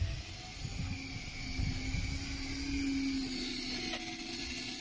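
Electric deep-drop fishing reel whining steadily as its motor winds line up from deep water, growing a little louder about two seconds in.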